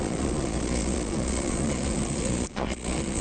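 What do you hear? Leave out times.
Osaka Metro Midosuji Line subway train running at speed through the tunnel, heard from inside the car.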